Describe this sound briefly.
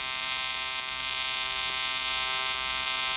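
AC TIG welding arc on aluminium buzzing steadily, with a hiss over the buzz. The arc runs at a fixed 90 amps from a trigger switch, so the buzz holds even with no rise or fall.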